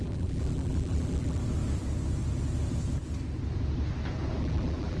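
Steady low drone of a fishing trawler's engine and deck machinery, a loud, unbroken rumble with a constant hum.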